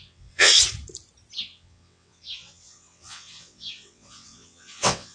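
A single sharp sneeze about half a second in, the loudest sound here, with a shorter, fainter burst near the end and faint high chirps scattered between.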